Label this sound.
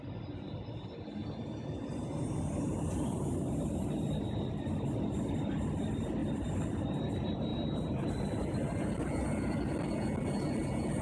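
jet engine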